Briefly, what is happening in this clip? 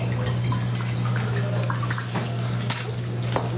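A steady low hum under scattered light clicks and clinks.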